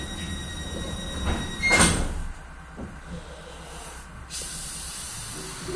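Sliding doors of a stopped Regionova diesel railcar closing: a steady high tone runs and cuts off about two seconds in with a thump as the doors shut.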